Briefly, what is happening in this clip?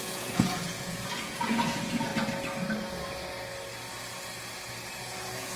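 Steady rushing hiss like running water.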